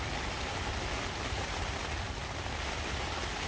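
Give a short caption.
Thunderstorm rain falling on a tent, a steady hiss with a deep rumble underneath.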